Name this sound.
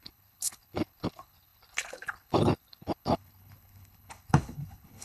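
insects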